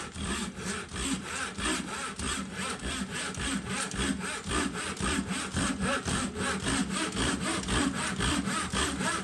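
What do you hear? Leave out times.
Lidl Japanese-style pull saw crosscutting a small wooden batten by hand, in fast, even back-and-forth strokes. The uploader finds the blade not sharp: it also cuts on the push stroke and has to be pressed down hard.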